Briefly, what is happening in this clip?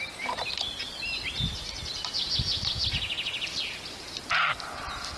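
Roe deer buck barking.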